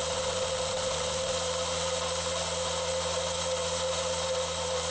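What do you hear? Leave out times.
Milling machine spindle running as a small end mill cuts a 1 mm slot into a brass cap: a steady tone over a low hum.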